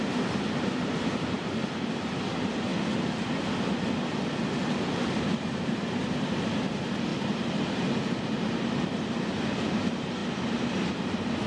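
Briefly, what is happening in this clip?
Freight train of Lotras rail tank wagons rolling steadily past: a constant noise of steel wheels running on the rails, strongest in the low range, with no change in pace.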